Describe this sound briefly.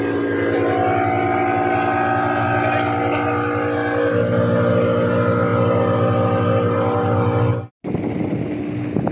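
Fishing boat's engine running steadily.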